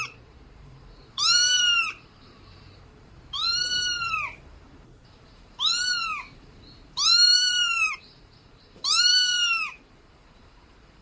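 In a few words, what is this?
cat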